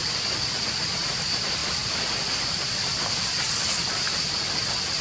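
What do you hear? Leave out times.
Steady, high-pitched insect drone, unbroken, over a constant background hiss.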